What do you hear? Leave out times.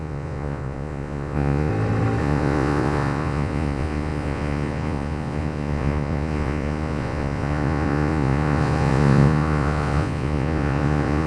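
2018 Yamaha Vixion R 155 VVA's single-cylinder engine pulling under acceleration while riding.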